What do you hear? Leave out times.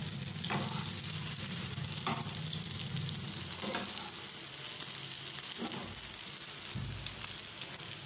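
Chicken kababs shallow-frying in hot ghee in a metal frying pan: a steady sizzle. A few light clicks and scrapes come from the metal slotted spatula as the kababs are turned.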